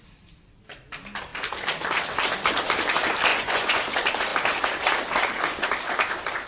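Audience applauding at the end of a poem: the clapping starts about half a second in, swells, and dies away near the end.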